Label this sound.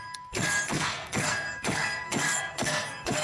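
rifle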